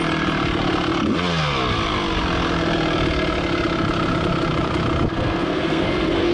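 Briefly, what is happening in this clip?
Two-stroke dirt bike engine, a 2022 Husqvarna TE150i, running under load on a trail ride, revving up and easing off again and again as it goes through the gears.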